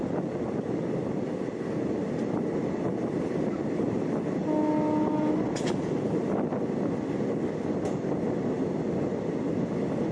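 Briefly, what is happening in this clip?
Indian express passenger train running with a steady rumble and occasional wheel clicks.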